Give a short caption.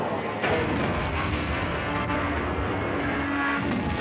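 Bombardment: continuous explosions and heavy rumble.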